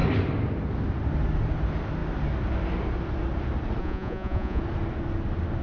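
Steady low vehicle rumble heard inside a long brick pedestrian tunnel, with a louder burst of noise dying away in the first half second.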